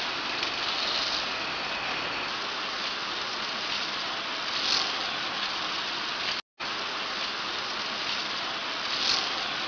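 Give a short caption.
Water bottling line machinery running: a steady hissing, clattering factory noise from the filling and shrink-sleeve labelling machines and conveyors, with a few brief louder hisses and light clicks.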